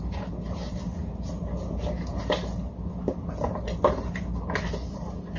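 Wooden spoon stirring a thick sugar and juice mixture in a stainless steel stockpot, with scattered light clicks and knocks as it touches the pot, over a steady low hum.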